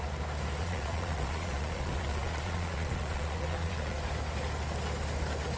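Fountain jets splashing down onto a pond: a steady rush of falling water over a low rumble.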